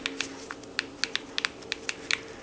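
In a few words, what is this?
keyboard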